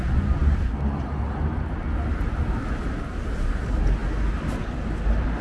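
City street ambience: a steady low rumble of road traffic under a general haze of urban noise.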